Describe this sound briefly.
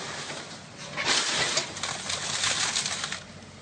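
Tracked excavator's diesel engine running steadily as its bucket tears into a wood-frame building, with several loud crashes of splintering timber and falling debris.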